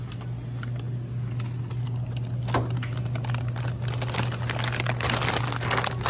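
Plastic bags of frozen chicken crinkling as they are handled and pulled from a freezer case, growing dense and busy from about two and a half seconds in. A steady low hum runs underneath.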